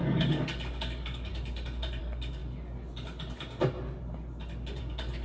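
Rapid clicking of typing on a computer keyboard, with one sharper, louder click about three and a half seconds in.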